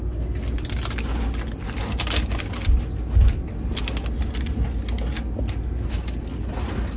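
Aluminium foil lining a tray crinkling as the tray is handled: an irregular run of small crisp crackles. Three short, faint, high beeps come in the first few seconds.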